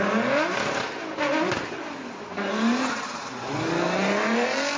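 Four-rotor rotary engine of a Nissan GT-R (R35) drift car revving up and down again and again as it drifts, with tyres squealing.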